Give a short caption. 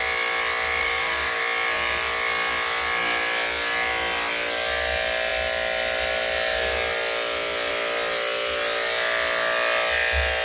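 Electric dog grooming clippers running with a steady buzz.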